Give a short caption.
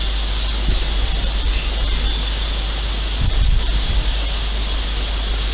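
Background room noise.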